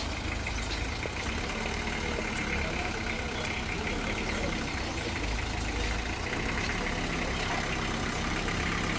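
Engine of a white minibus van idling steadily as it creeps along at walking pace.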